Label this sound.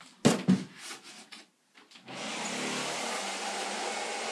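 power tool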